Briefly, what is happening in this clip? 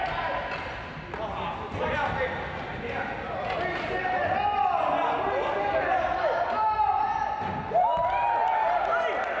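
A basketball bouncing on a hardwood gym floor during wheelchair basketball play, with players' voices calling out in the echo of a large sports hall.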